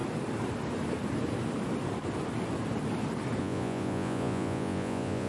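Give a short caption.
Steady, loud rushing of a rocky mountain stream.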